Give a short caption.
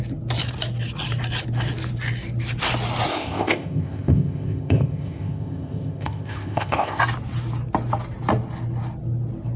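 Hands handling a cardboard box: fingers rubbing and sliding over the card.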